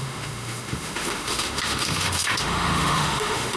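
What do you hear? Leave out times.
Scattered clicks, scrapes and knocks of a CRT television's main circuit board and its cables being handled and set into place.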